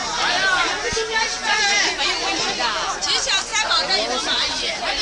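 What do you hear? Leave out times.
Several people talking over one another: steady chatter of voices throughout.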